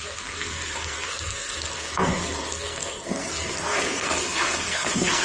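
Onions and ginger-garlic paste sizzling in hot oil in a metal wok, with one sharp clink of the spatula against the pan about two seconds in. The spatula then scrapes the pan in quick repeated stirring strokes.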